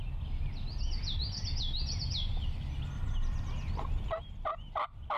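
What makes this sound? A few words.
wild turkey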